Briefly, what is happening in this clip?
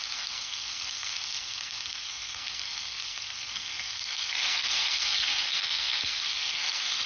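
Pork pieces sizzling skin side down in a hot frying pan as the skin sears.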